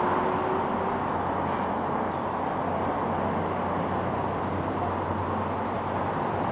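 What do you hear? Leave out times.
LMS Royal Scot class 4-6-0 steam locomotive working hard, heard from a distance: its exhaust blurs into a steady, muffled rumble over the background noise of a valley town.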